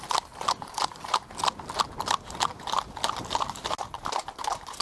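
Horse's hooves clip-clopping on a tarmac lane in a steady rhythm of about three strikes a second.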